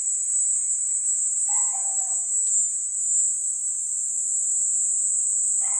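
Crickets chirping as one continuous, steady high-pitched trill.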